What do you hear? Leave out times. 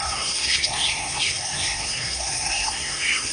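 Wild birds calling in open country: many short high chirps and repeated short arched calls in runs of three or four.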